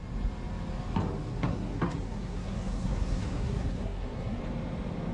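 Steady mechanical running noise with three sharp knocks between about a half and one and a half seconds in.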